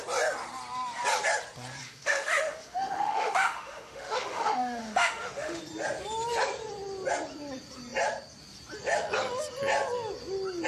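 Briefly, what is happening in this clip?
Dogs barking frantically with high yips, between them drawn-out gliding cries that rise and fall, heard through a phone speaker. The sender takes the wailing for La Llorona.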